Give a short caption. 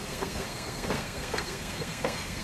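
Freight cars of a slow train rolling past: a steady rumble with irregular sharp clicks and clunks as the wheels pass over rail joints, under a thin steady high tone.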